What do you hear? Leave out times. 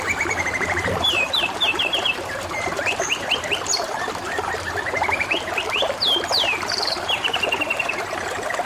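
Canary singing phrase after phrase of fast repeated notes and quick upward-sweeping whistles, over a steady trickle of running water.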